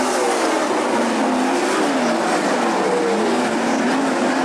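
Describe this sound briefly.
Several 410 sprint car engines, big-block V8s, running at full race volume around a dirt oval, their pitch rising and falling over and over as drivers get on and off the throttle through the turns.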